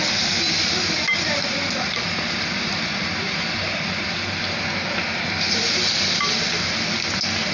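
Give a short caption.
Battered chickpea-flour vegetable fritters deep-frying in hot oil in a wok.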